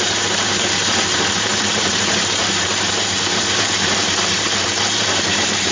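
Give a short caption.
Old metal lathe running, fairly noisy, with a steady multi-tone motor and gear hum while a cutting tool turns down a small rod. It starts right away, holds steady.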